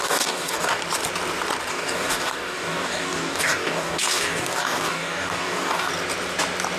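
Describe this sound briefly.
Claw hammer nailing into a wooden wall stud while mounting a new electrical box and its cable.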